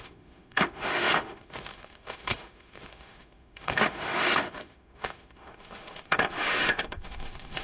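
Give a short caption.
Experimental noise track made of rough rubbing and scraping sounds.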